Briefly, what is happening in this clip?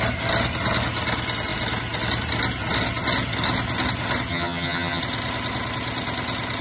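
Semi truck's diesel engine idling steadily, heard up close in the open engine bay.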